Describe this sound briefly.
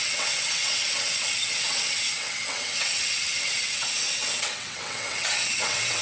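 Hand-cranked cable winch raising a steel telescopic tower mast, with irregular metallic clicks and knocks from the winch and the sliding mast sections over a steady hiss.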